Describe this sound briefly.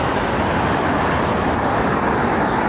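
Steady hum of road traffic from a nearby multi-lane road, an even wash of passing-car noise.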